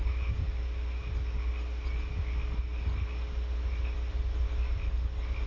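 Steady low hum and rumble from a nest-box camera's microphone system, with a faint, irregularly pulsing high chorus above it.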